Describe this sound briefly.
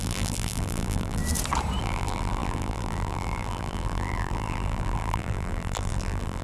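Outdoor ambience over open grass.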